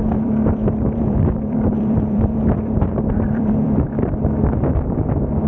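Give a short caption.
Twin outboard motors on a 28-foot Raider boat running steadily at cruising speed, a constant engine hum under the rush of water and spray off the hull, with wind on the microphone.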